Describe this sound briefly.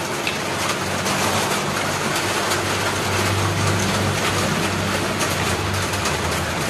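Steady low hum and hiss with light scrapes of a metal ladle stirring coconut milk and sugar in an aluminium wok.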